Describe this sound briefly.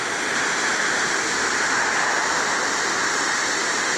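Swollen, muddy floodwater rushing over rocks and through rapids.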